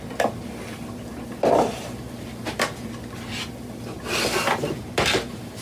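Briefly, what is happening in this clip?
Scattered kitchen handling noises: light knocks and clicks.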